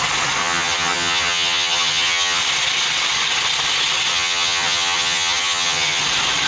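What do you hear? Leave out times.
Steady high rushing noise of a train running at speed, heard from inside the driving cab, with no clear rhythm.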